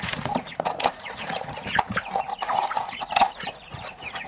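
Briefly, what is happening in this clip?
A crowd of young chickens cheeping and clucking in many short overlapping calls, with sharp clicks and knocks scattered through as plastic feeders and drinkers are handled among them.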